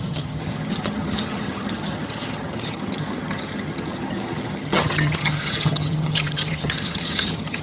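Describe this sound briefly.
Sweet potato paste sizzling in an enamel pot as a silicone spatula scrapes and stirs it to dry it out over low heat.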